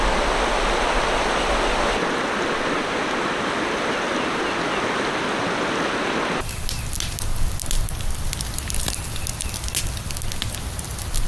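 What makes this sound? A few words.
campfire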